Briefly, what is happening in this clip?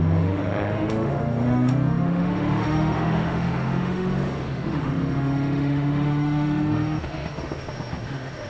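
Rally car engine revving hard. Its pitch repeatedly climbs and drops as it shifts gears and brakes for corners.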